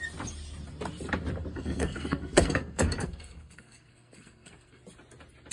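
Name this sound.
school bus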